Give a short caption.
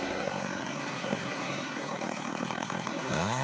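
Stihl MS 382 two-stroke chainsaw ripping a log lengthwise at full throttle.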